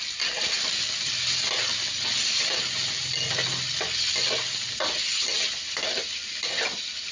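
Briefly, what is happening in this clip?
Food deep-frying in a wok of hot oil, sizzling steadily, while a metal spatula repeatedly scrapes and knocks against the wok as the pieces are stirred.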